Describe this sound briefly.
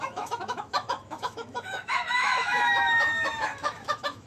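Golden Sebright bantam chickens clucking and calling without pause.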